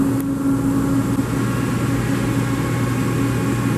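Steady machine hum of a powered-up Mori Seiki SL-25M CNC lathe standing idle, a constant low hum with a higher tone above it.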